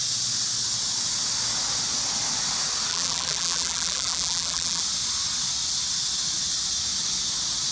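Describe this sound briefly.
Korean horse cicadas (Cryptotympana dubia) singing in a steady chorus, a continuous high-pitched buzzing hiss.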